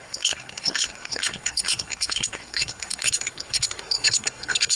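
A hand crank screwing an insulator into a wooden fence post: a steady run of small, irregular clicks and creaks as the tool is turned.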